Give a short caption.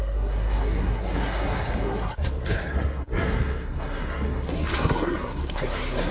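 Seawater splashing and sloshing as whole albacore tuna are dunked and swished alongside a boat to rinse off the blood after bleeding.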